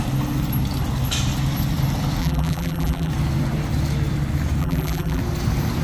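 Truck engine running steadily with a low hum.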